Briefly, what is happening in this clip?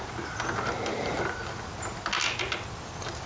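Small metal clicks and clinks of handlebar clamp hex bolts and washers being handled and lifted out by hand.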